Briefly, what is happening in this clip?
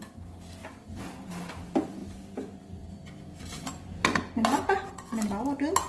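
Metal ladle clinking and knocking against a stainless-steel cooking pot and a bamboo basket, in irregular strokes, as chunks of corn on the cob are pushed into the pot of water.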